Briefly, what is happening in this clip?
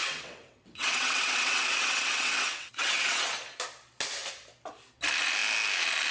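DeWalt cordless reciprocating saw cutting metal conduit.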